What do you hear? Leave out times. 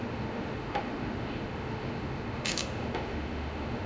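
Crisp clicks and taps of hard plastic collectible figures being handled and set down on a marble tabletop.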